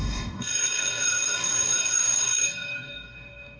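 A ringing tone made of several high pitches that starts suddenly about half a second in, holds steady, and fades away over the last second.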